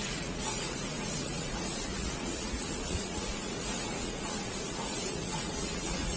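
A felt board duster rubbing across a chalkboard, a soft swishing wipe over steady background hiss.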